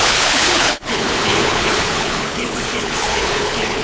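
Swimming pool water splashing: a big splash through the first second, which cuts off abruptly, then a steadier wash of water sloshing and lapping.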